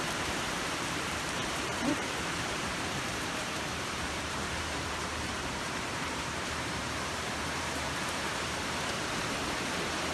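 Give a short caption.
Heavy rain pouring down in a thunderstorm: a steady, even hiss.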